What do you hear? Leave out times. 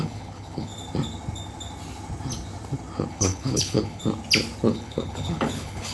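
Pet otter playing: several short, sharp squeaks that drop in pitch, over quick scuffling and tapping as it tussles with bare feet on a tile floor.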